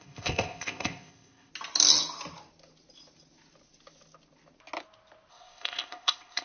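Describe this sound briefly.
Electric blade coffee grinder milling oat flakes into flour.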